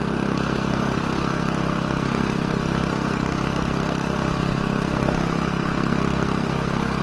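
An engine idling with a steady drone; just before the end the drone shifts to a slightly louder, different tone.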